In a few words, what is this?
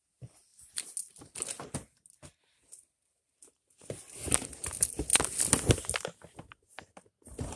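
handling noise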